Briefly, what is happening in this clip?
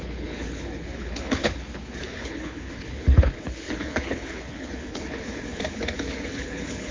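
Casters of a rolling chair rumbling steadily over a concrete warehouse floor.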